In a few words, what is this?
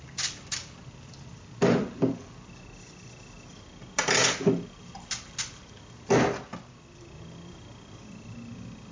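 hair spray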